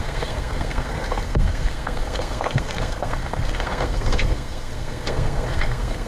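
Ford Bronco crawling slowly over a rocky dirt trail: its tyres crunching and popping gravel and small stones in scattered crackles, with one sharper knock of a rock nearly one and a half seconds in. Under it runs a low rumble of wind on the microphone and the truck running.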